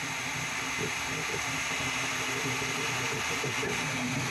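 FlashForge Adventurer 5M 3D printer running a print: a steady fan hiss with the stepper motors humming at short, shifting pitches as the print head moves.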